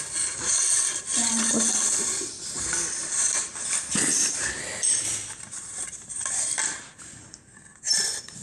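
Plastic Lego pieces being handled and knocked on a hard floor: scattered clicks and clatters with rustling between them.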